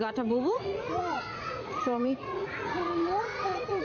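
A small girl talking in a high voice whose pitch swoops up and down.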